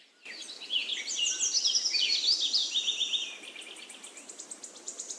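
Birds chirping in many quick, high, falling chirps that overlap. About halfway through the chirps fade and a fast, high insect trill takes over.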